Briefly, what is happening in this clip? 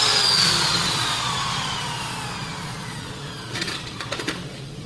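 Hand-held die grinder with a rotary burr running at a steady high whine while buffing the rubber of an inner tube around its valve.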